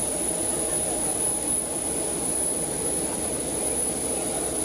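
Jet aircraft running on the apron: a steady high-pitched whine over an even rumble, without change.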